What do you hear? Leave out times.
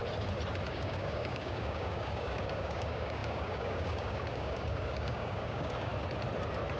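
A 10¼-inch gauge miniature steam train approaching and passing.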